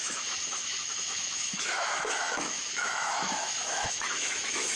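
German Shepherds panting and sniffing close to the microphone during rough play, in breathy bursts, with scattered bumps and rustles of handling.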